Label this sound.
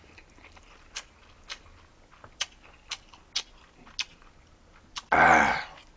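noodle slurping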